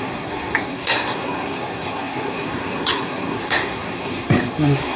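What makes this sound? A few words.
cutlery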